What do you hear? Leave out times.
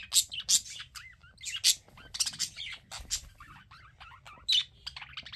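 Pet parakeets chirping and chattering in quick runs of short, high chirps, with brief pauses between the runs.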